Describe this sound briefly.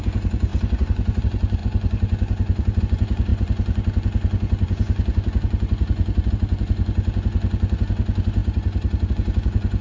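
ATV engine idling with a fast, even low pulsing.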